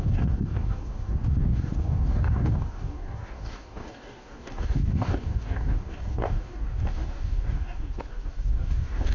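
Footsteps on a dirt trail, a person walking steadily downhill, with low gusts of wind rumbling on the microphone.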